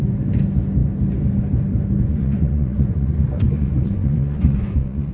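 Steady low rumble and hum of a moving vehicle, heard from on board, with a few faint clicks.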